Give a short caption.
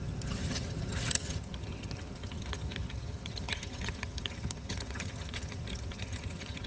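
Whole pangasius fish sizzling on a wire grill over a charcoal fire, with scattered crackles from the embers.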